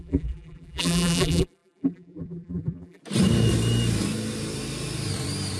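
DeWalt cordless drill boring into a plywood panel: a short run about a second in, then after a pause a longer steady run that lasts to the end.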